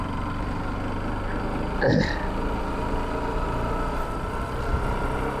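Bajaj Pulsar RS200's single-cylinder engine running steadily while riding, under a steady rush of noise. A short sharp sound stands out about one and a half seconds in.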